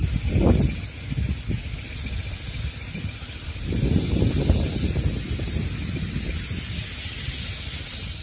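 Hose-fed pesticide spray wand hissing steadily as it mists young shallot plants, fed by a jet-pump power sprayer, with an uneven low rumble underneath.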